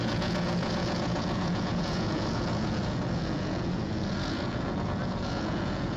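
Harley-Davidson motorcycle V-twin engines roaring loud, with the revs rising and falling.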